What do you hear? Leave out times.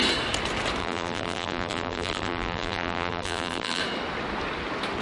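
A river rushing steadily, with several sharp metal clanks and knocks from a cast-iron Dutch oven's lid and fire tongs as hot coals are set on the lid.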